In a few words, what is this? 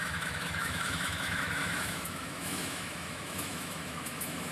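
diesel locomotive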